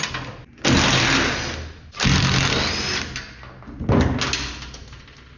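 Metal ladder rack being slid off a service truck: three loud scraping clatters, each fading over about a second, with rust and debris dropping through the truck bed's rotted-out floor.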